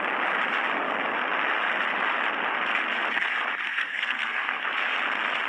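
Steady rushing wind and road noise picked up from a moving vehicle, with no engine note standing out. It thins out near the end.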